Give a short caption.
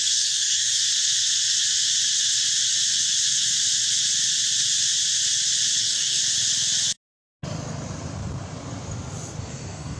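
Dense insect chorus in forest, a loud steady high buzzing in several pitch bands.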